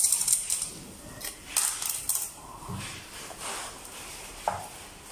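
Scattered light clinks and knocks of a large aluminium pot being handled and set down on a glass tabletop, a few in the first two seconds and a couple of duller thuds later.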